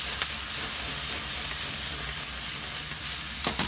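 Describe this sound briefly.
Offal and vegetables sizzling steadily as they are stir-fried in a nonstick frying pan, with a few sharp clicks of chopsticks against the pan.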